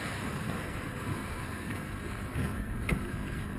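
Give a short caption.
Small speedboat under way at speed over choppy sea: the engine's drone mixed with wind buffeting the microphone and water rushing past the hull.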